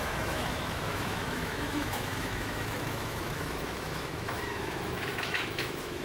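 Steady rushing noise of an Airbus A320's jet engines at takeoff power as the airliner accelerates down the runway, heard from a distance.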